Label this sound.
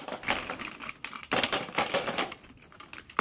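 Pez dispenser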